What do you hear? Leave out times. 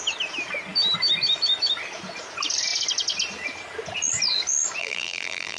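Several birds chirping and singing in quick runs of high notes and trills over the steady burble of a flowing river.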